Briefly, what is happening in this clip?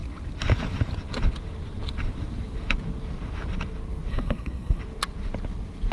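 Wind buffeting an action camera's microphone, a steady low rumble, with irregular sharp clicks and knocks from handling the gear.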